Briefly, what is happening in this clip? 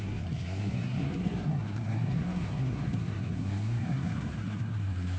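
Dodge truck's engine running and revving up and down over and over as the truck, stuck axle-deep in mud, is driven to get free.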